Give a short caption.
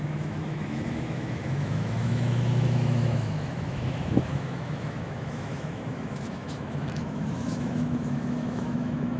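Road traffic: motor vehicle engines running and passing.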